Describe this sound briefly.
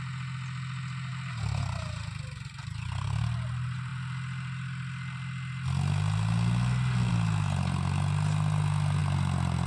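John Deere 5310 tractor's three-cylinder diesel engine running steadily under load while hauling two trailers piled with sugarcane.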